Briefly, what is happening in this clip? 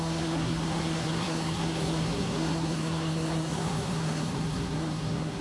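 Diesel engine and hydraulics of a tree-harvester machine running steadily under load while its harvester head works felled trunks.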